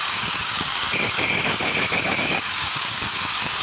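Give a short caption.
A small handheld power tool running steadily while it smooths the freshly cut end of a fan motor's cast housing where the thread was cut off.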